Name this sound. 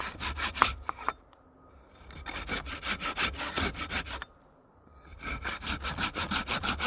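hand saw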